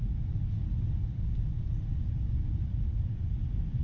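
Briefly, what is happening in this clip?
ES2G (Siemens Desiro RUS) electric multiple unit running, a steady low rumble of wheels and running gear heard inside the passenger car.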